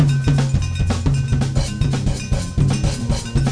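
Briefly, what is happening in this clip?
Steel band and drum kit playing together: dense metallic strokes in a steady rhythm over sustained low notes.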